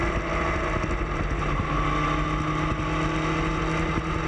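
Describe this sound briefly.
Sport motorcycle engine running at a steady cruising speed.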